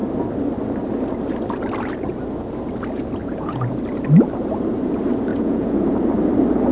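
Steady wind and water noise. About four seconds in, a single short low call rises quickly in pitch; it is the loudest moment.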